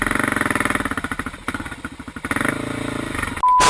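Dirt bike engine running with a rough, pulsing beat. Near the end a loud, steady high beep cuts in for about half a second.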